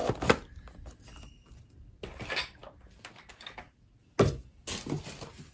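Light clicks, taps and rustles of cosmetics packaging being handled, with a louder burst of handling noise about four and a half seconds in.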